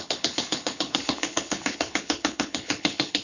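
A zip on Gore-Tex waterproof trousers being drawn slowly, its teeth giving a steady run of quick, even clicks, about ten a second.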